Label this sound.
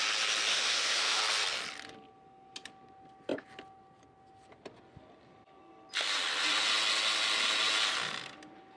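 cordless ratchet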